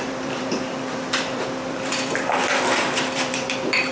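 Short crackles and clicks of tortilla chips being picked from a bowl and handled beside a plate, a few scattered through, the busiest stretch a little past the middle. Under them runs a steady low hum.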